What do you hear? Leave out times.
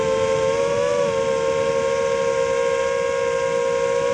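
Brushless motors and propellers of an FPV racing quadcopter, heard from the drone itself, humming at one steady pitch as it cruises slowly.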